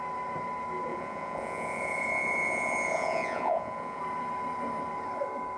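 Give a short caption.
Twin-spindle CNC lathe running as it turns a small part: a steady whine of the spindle and drives over machining noise.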